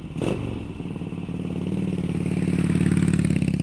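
V-twin motorcycle engine running with a fast, even pulsing beat. It gives a short throttle blip about half a second in, then runs steadily, swelling somewhat louder toward the last second before easing off.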